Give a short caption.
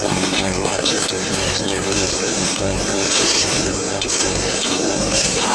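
A steady hum made of several even tones runs under the whole recording.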